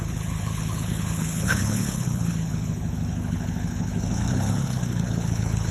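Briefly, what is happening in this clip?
Hyster forklift's engine running steadily while the truck travels.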